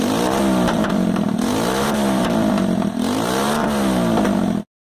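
Shineray motorcycle engine being revved over and over, its pitch rising and falling about four times, then cutting off suddenly near the end.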